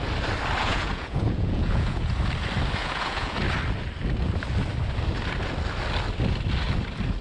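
Wind buffeting the microphone while skiing downhill, a steady low rumble, with the hiss of skis sliding and carving over packed snow rising and falling in waves with the turns.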